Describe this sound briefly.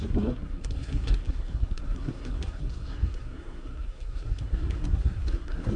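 Mountain bike descending a dirt singletrack: wind buffeting the microphone and a steady rumble from the tyres on the trail, with scattered clicks and rattles from the bike over bumps.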